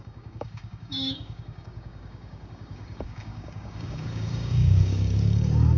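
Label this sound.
motorcycle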